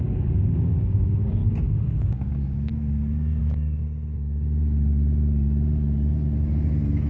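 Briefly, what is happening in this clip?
Car engines running as cars drive slowly past, with a few short revs early on.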